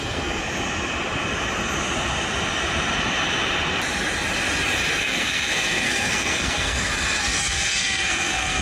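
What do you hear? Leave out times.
Jet airliner engines at taxi power, a steady rumble and hiss.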